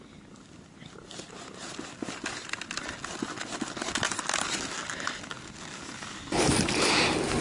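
Large cabbage leaves rustling and crackling as a hand handles them. It is faint at first, with a few sharp crackles around the middle, and turns into louder, steady rustling noise about two-thirds of the way through.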